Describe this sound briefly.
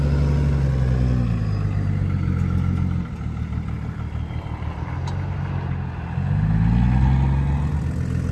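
Diesel engine of a Pinzgauer 718 six-wheeler crawling over dirt mounds, its pitch rising and falling as the throttle is worked, getting louder as the truck nears.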